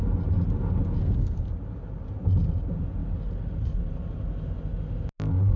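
Steady low rumble of a car driving at highway speed, heard from inside the cabin: engine and tyre road noise. It cuts out completely for a split second about five seconds in.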